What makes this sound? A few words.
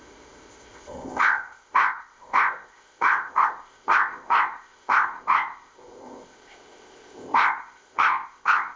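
dog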